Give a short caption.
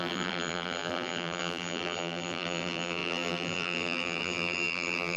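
Aircraft engine noise, steady.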